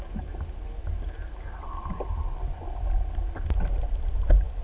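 Underwater camera audio: a low rumble of water moving against the camera housing, with scattered knocks, the loudest about four seconds in. A faint falling tone sounds about one and a half seconds in.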